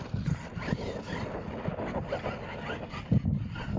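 Radio-controlled monster truck driving hard over a dirt track and ramps: motor running and tires churning loose dirt. A hard thump comes a little over three seconds in and is the loudest sound.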